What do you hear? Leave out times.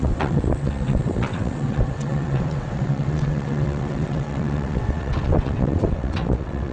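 Diesel engine of a Vögele 1800-2 tracked asphalt paver idling steadily, with scattered short clicks and knocks over the drone.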